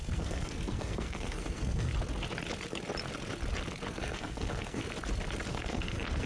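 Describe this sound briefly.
Mountain bike rolling downhill over a loose rocky track: continuous crunch of tyres on stones with many small clicks and rattles from the bike, and wind rumbling on the microphone.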